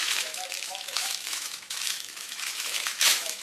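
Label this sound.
plastic bag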